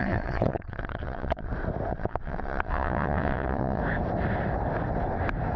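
Water rushing and splashing around a surfboard and a waterproofed GoPro at water level as the surfer paddles into and rides a wave, with wind noise on the microphone. A few sharp knocks of water against the camera in the first seconds, then a steady, dense rush of water from about three seconds in.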